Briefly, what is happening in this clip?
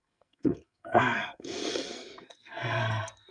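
Mouth noises of someone eating with a mouth crammed full of rice: several short muffled grunts and gulping swallows, strained, mixed with small clicks.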